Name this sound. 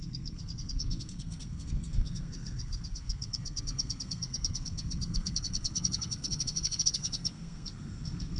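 animal call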